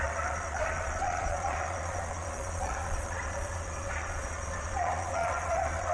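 Hunting hounds baying and yelping in wavering, drawn-out calls that come and go, with a bout of louder baying about four and a half seconds in, over a low steady rumble.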